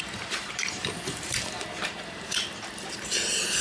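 Close-up chewing and biting of fried meat and rice, with three sharp crunches about a second apart and a brief hiss near the end.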